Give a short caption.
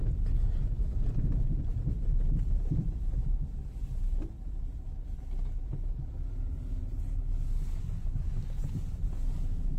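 Car driving on a rough dirt track, heard from inside the cabin: a steady low rumble of engine and tyres, with frequent small knocks and bumps from the uneven ground.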